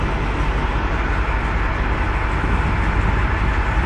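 Steady low rumble of vehicle engines, with no distinct events.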